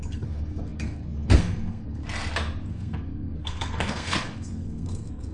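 A door's lock and handle rattled and clicked, with scraping metal sounds and one heavy thump against the door about one and a half seconds in, over a low steady hum.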